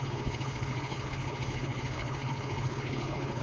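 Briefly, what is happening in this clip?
Work Sharp Ken Onion Edition sharpener's electric motor driving a leather stropping belt.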